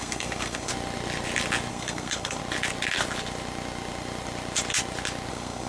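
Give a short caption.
Marushin Taurus Raging Bull heavyweight gas revolver handled and turned in the hand.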